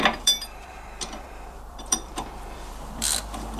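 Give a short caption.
Ratchet wrench clicking in short bursts as a front wishbone bolt on an MGB's suspension is tightened.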